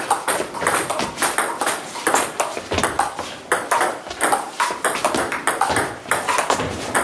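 Table tennis ball clicking off the bats and the JOOLA table in a fast rally: sharp, irregular clicks, several a second.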